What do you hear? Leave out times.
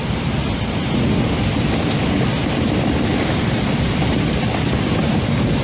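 Heavy rain pouring down in a strong wind: a steady rushing hiss with a low rumble underneath.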